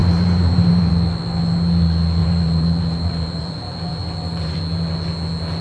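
Steady low electrical hum with a faint, thin high-pitched whine over it, and a few faint light clicks near the end.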